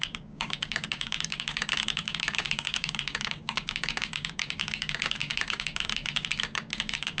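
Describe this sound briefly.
Continuous fast typing on a GEON F1-8K mechanical keyboard with lubed Everglide Dark Jade Black switches on 60 g springs, a polycarbonate plate and GMK keycaps: a dense stream of key clacks.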